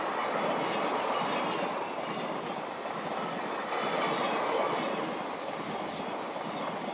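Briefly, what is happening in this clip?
Freight train of loaded container flat wagons rolling past, the wheels clattering in a rapid rhythm over the rail joints under a thin, high wheel squeal.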